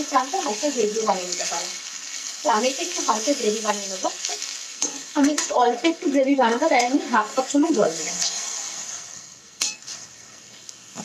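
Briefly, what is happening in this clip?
Chickpeas and sauce sizzling in a hot kadai while a metal spatula stirs and tosses them.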